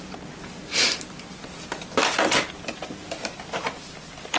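Cardboard retail box and clear plastic tray being opened and handled: a few short rustling, scraping bursts with small clicks in between, the loudest cluster a little after two seconds in.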